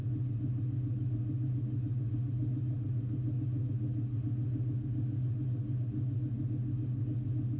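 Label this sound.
car engine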